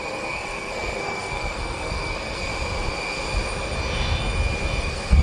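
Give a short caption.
Jet engines at taxi idle, a steady high whine, from a taxiing Beechcraft 400A business jet's twin turbofans.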